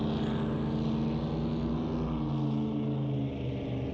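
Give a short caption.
Motorboat engine droning steadily, its pitch sliding slowly.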